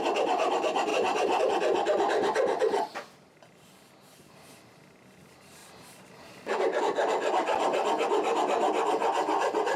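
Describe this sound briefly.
Hand file rasping along a wooden axe handle in quick, continuous strokes, shaving wood off to shape the handle.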